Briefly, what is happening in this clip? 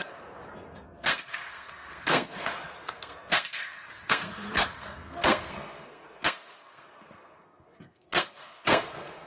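Gunshots on a firing range.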